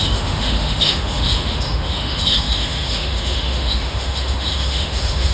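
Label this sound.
budgerigar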